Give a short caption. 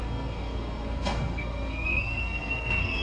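Kintetsu 23000 series Ise-Shima Liner limited express heard from inside at the front, pulling out of a station: a steady running rumble with a few clicks from the wheels over the track.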